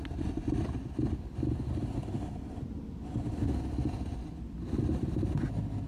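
Handling noise picked up by the built-in microphones of a Canon EOS Rebel SL2/200D: irregular low thumps and rubbing from hands moving and touching close to the camera on a car dashboard, with a cluster of thumps near the end.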